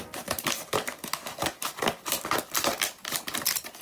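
Packaging of a punch pliers and eyelet set crinkling and crackling as it is handled and pulled open, in quick irregular crackles with a louder rustle near the end.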